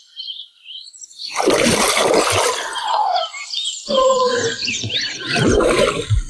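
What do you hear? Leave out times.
A hooked carp thrashing at the water's surface as it is played on a long pole.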